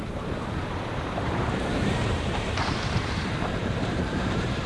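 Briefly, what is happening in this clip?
Wind rushing over a GoPro HERO5 Black's microphone in paraglider flight: a loud, steady blast of wind noise that swells a couple of times.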